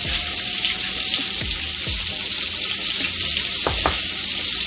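Steady sizzling hiss from pans heating on a gas stovetop, with a few soft knocks as a seasoning tin is shaken over the pan.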